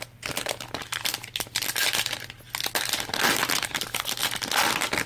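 Plastic wrapper of a Panini Prizm trading card pack crinkling and tearing as it is ripped open by hand, with louder rips about one and a half, three and four and a half seconds in.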